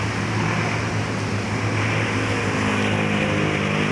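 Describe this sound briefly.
Road traffic.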